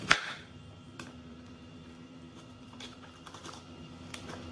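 A chef's knife cutting a bitter gourd over a cutting board: one sharp knock about a third of a second in, then scattered light clicks and taps as the blade works through the gourd.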